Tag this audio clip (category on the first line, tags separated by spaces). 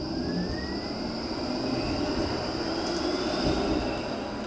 Sound effects > Vehicles
tram transportation vehicle